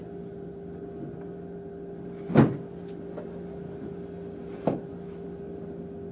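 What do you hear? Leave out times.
Four separate thumps of hands landing on a tabletop.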